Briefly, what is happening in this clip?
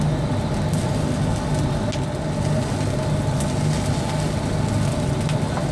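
Oak-fired chicken rotisserie running: a steady mechanical hum, with a few sharp crackles from the burning oak.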